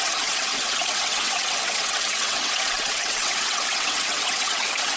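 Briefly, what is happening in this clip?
Small tabletop cement waterfall fountain running: thin streams of water falling from bowl to bowl and into the basin, a steady trickling splash.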